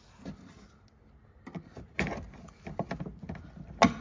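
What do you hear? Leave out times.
Plastic wiper cowl panel being pried up, its clips popping loose with sharp plastic clicks and knocks.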